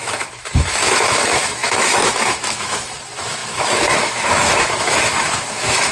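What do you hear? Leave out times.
Bubble-wrap packaging crinkling and rustling as it is handled and cut open with scissors, in irregular bursts.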